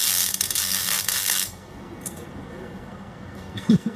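Arc welding on an exhaust muffler: the arc crackles and hisses loudly for about a second and a half, then cuts off. A brief loud knock comes near the end.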